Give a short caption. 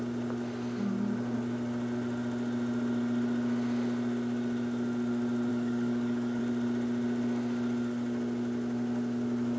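Pottery wheel motor running with a steady hum while the wheel spins.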